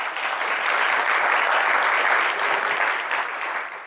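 Audience applauding: the clapping builds up in the first half-second, holds steady, and tapers off near the end.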